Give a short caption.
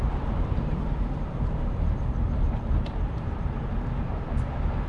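Steady city street noise from traffic, under a heavy, fluttering low rumble of wind on the microphone while riding a bicycle.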